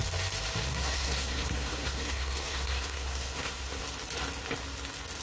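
Thai omelette (khai jiao) frying in oil in a nonstick pan: steady sizzling and crackling, with a slotted spatula pushing and turning the egg. A steady low hum runs underneath.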